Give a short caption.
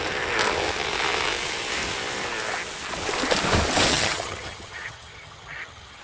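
A beaver-felled tree toppling into the pond.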